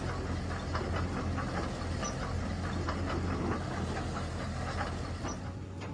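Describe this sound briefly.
Radio-controlled model bulldozer running steadily as it pushes dirt: a low engine-like drone with dense clicking from its tracks and small stones.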